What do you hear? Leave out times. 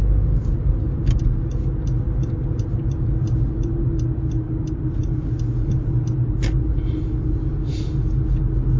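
Steady road and engine noise inside a moving car's cabin at highway speed: a low, even rumble with a few faint clicks.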